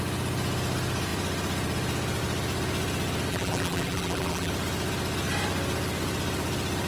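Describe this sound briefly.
Steady low mechanical hum of running workshop machinery, like an engine idling, with a few faint metallic clicks.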